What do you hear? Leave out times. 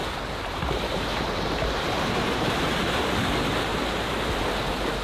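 Lake waves washing onto a rocky beach, with wind buffeting the microphone.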